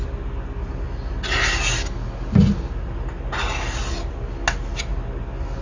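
A steel palette knife scraping coarse, hand-made Prussian blue oil paint across the plate in two drawn-out strokes. Between the strokes comes a sharp knock, the loudest sound, and a couple of light clicks follow.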